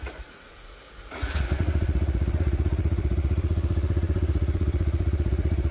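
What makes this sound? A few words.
motorcycle engine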